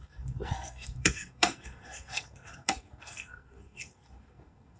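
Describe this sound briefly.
Steak knife and fork clicking and scraping against a plate while a huarache is cut up, in irregular short strokes.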